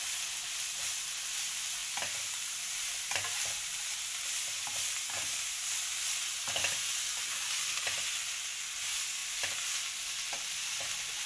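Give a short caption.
Bean sprouts and shredded carrot stir-frying in a wok: a steady sizzle, with irregular clicks and scrapes of the spatula tossing them.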